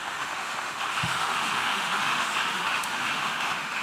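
An audience of delegates applauding: steady clapping with no voices over it, growing a little louder about a second in and easing slightly toward the end.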